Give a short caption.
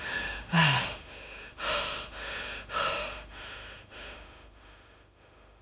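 A man's voice straining under heavy effort.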